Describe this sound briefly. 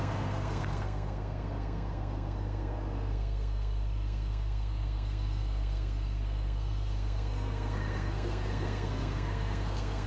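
Diesel truck engine idling steadily with the idle raised.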